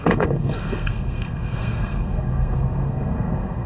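A single sharp click just after the start, then faint, steady low background noise of a closed car interior.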